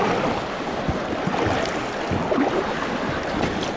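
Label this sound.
sea waves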